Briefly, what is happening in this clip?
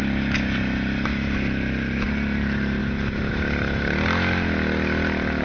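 Polaris RZR side-by-side's engine running hard as it ploughs through deep water, with water spray hissing and splashing around the machine.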